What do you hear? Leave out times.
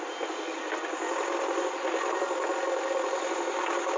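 JCB 3DX backhoe loader's diesel engine running steadily as the backhoe digs soil, with a few sharp knocks.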